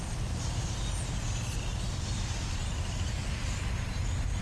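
Outdoor trackside ambience: a steady low rumble with faint, scattered bird chirps high above it, the rumble growing slightly louder near the end.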